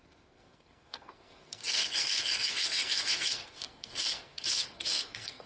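Emery cloth scrubbing the pitted contact stud of a starter switch: a quick run of rapid rubbing strokes about one and a half seconds in, then a few slower, separate strokes.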